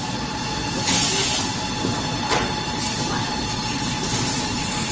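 Tissue paper production line machinery running, a chain-driven log accumulator and conveyors giving a steady mechanical noise with a thin steady tone. A short hiss comes about a second in and a single sharp clack about two and a half seconds in.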